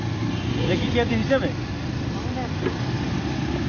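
Busy fish-market background: voices talking briefly over a steady low rumble, with a single sharp click about three seconds in.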